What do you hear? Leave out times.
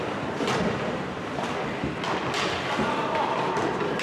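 Ice hockey play in an echoing rink: skates scraping and stopping on the ice in repeated short hissing rasps, with sticks and puck knocking and thuds off the boards.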